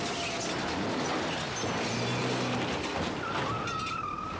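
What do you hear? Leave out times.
A car skidding hard, with the engine running and the tyres scraping and squealing on the pavement as the car tips up on two wheels and goes over onto its side.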